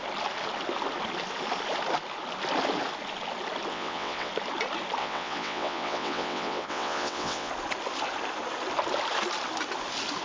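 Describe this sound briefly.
Shallow rocky stream running steadily.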